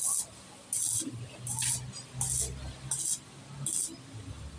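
Stick (arc) welding on iron: the electrode's arc crackles and hisses in short bursts, about six of them roughly every 0.7 s, as the arc is struck and broken again and again while a steel tab is welded onto the door frame.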